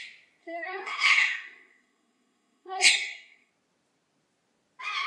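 Rainbow lorikeet squawking: four short, harsh calls, the second one longer, with silent gaps between them.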